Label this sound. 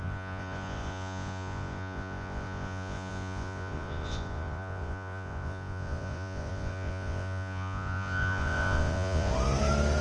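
vehicle siren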